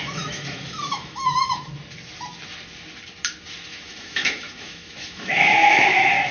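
Border collie puppies whining and yipping, with a couple of light knocks and a louder drawn-out cry near the end.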